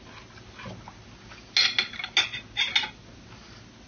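A person huffing short, sharp breaths in and out around a mouthful of food that is too hot: four or five quick, hissy puffs about two seconds in, the first the loudest.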